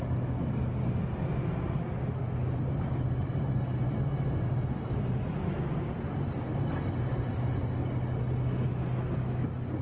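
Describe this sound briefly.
Virginia Railway Express commuter train of stainless-steel bilevel passenger cars rolling past the platform, a steady low drone under the running noise of its wheels on the rails.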